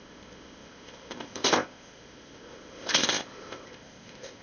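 Two short rustling handling noises, a little under two seconds in and again about a second and a half later, as a float switch and its wires are moved about.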